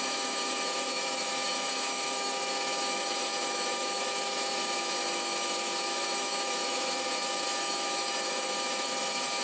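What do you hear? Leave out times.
Metal lathe running under a facing cut, its carbide tool working across a large metal plate: a steady mechanical whine with several constant tones over an even hiss.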